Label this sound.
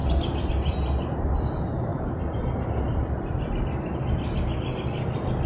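bird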